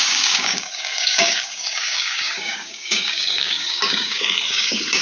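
Sliced onions sizzling in hot oil in a kadai, loudest at first and settling after about a second, with the metal spatula clicking and scraping against the pan a few times as they are stirred.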